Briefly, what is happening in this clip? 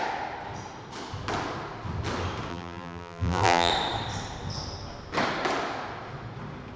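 Squash rally.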